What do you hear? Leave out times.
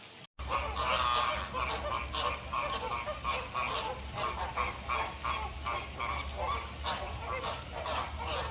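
A flock of American flamingos calling nonstop, many short calls overlapping into a continuous chatter.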